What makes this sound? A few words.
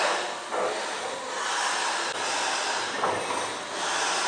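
steam engine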